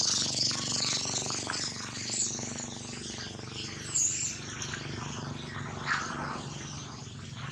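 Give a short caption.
Outdoor ambience.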